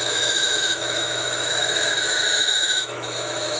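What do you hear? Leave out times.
Electric motor switched on, belt-driving a shaft with a steady hum.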